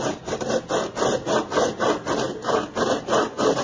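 An avocado seed being grated by hand on a flat grater, a rhythmic rasping of quick back-and-forth strokes, about three a second, as the seed is reduced to a coarse meal.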